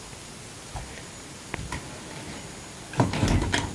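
Handling noise from a handheld camera being moved about: a couple of faint clicks about one and two seconds in, then a louder cluster of knocks and rubbing near the end.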